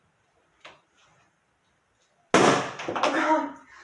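A latex balloon pierced with a thumbtack pops with a single sharp bang about two and a half seconds in, followed at once by a short vocal exclamation.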